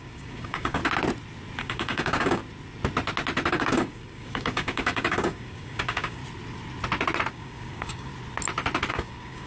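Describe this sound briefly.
Wood-carving chisel being tapped into wood with a mallet.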